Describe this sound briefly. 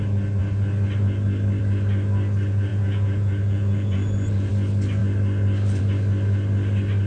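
A steady low hum, even in level throughout, with faint scattered ticks above it.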